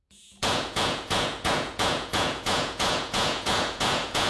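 3D-printed plastic pulsed detonation engine firing repeatedly on an oxygen-fed mixture: after a brief faint hiss, a rapid, even string of sharp bangs, about three a second, each cut short quickly.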